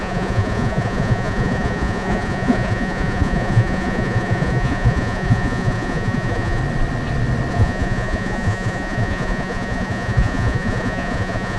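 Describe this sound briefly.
A Ryutetsu 5000 series electric train running between stations as it approaches Hiregasaki, heard from inside the car.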